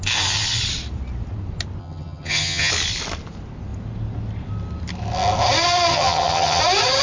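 Corded electric drill boring into a rivet: two short grinding bursts, then a longer, louder run from about five seconds in, its motor whine wavering up and down in pitch as speed and load change. The bit is too small to get the rivet out.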